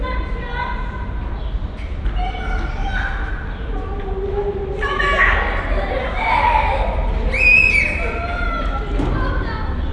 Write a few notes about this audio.
inner yard at Centrum Kreuzberg, Berlin, cold spring evening, ambience, (tech: Olympus LS5 + Primo EM172 set)